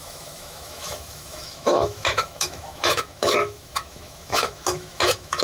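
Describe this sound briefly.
A wet masala hits hot oil in a steel kadai.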